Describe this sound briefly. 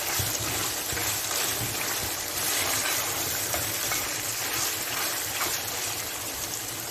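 Mutton pieces sizzling as they fry in oil in a non-stick pan, stirred and turned with a spatula that scrapes and lightly knocks against the pan.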